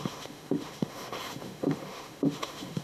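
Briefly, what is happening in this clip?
Marker pen writing on a whiteboard: a string of short, irregular strokes and taps as letters are written.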